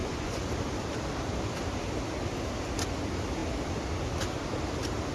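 Loud, steady rush of falling water from a waterfall, with a few faint clicks over it.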